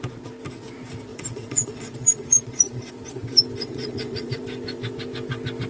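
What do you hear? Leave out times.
Wooden awl handle being twisted onto a threaded steel rod clamped in a bench vise: a fast run of small ticks and creaks as it turns, with a few sharp knocks.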